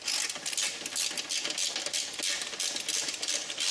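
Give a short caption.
Hand ratchet wrench clicking, tightening the nuts on the engine computer's mounting studs.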